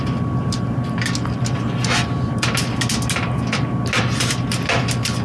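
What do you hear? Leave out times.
Kitchen handling noises: scattered sharp clicks and taps of utensils and food being worked at a counter.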